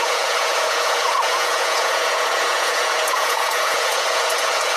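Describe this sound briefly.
Steady background hiss in a kitchen.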